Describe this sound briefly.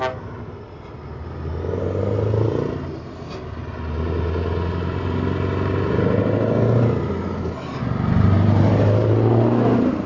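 Heavy trucks, among them Scania tractor units, drive past one after another, each engine swelling as it approaches and falling in pitch as it goes by. Air horns sound during the first passes.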